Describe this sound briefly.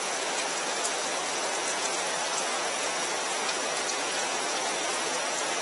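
Steady rain falling on the water surface and the grassy bank, an even patter with a few faint ticks scattered through it.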